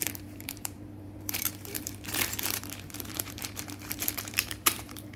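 A crinkly packaging wrapper crackling and rustling irregularly as it is handled and pulled open, over a faint steady low hum.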